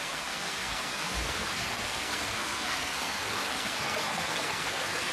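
Steady rushing and trickling of a stream flowing through a cave.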